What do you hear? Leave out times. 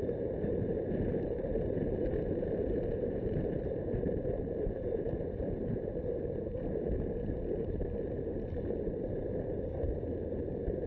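Wind buffeting and road noise on a bicycle-mounted camera riding at speed.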